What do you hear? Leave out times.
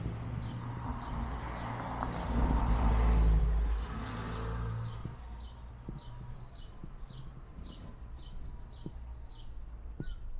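Street sound from a bicycle ride.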